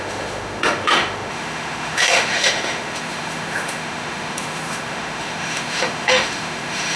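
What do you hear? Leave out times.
Small metal and plastic parts of a CD-ROM drive mechanism clicking and clattering as they are handled and set down on a table: scattered sharp knocks.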